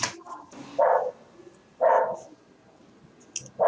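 A dog barking three times, about a second apart.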